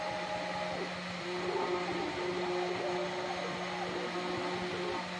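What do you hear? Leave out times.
Homemade CNC milling machine's spindle motor spinning up.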